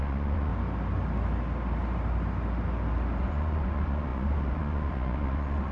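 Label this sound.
train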